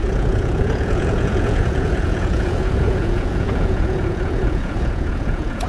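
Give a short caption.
A 4WD's engine idling steadily, with wind rumbling on the microphone.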